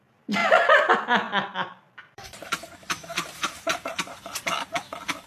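Two young men laughing hysterically: a loud outburst of laughter about half a second in, then a string of quieter, rapid pulses of laughter.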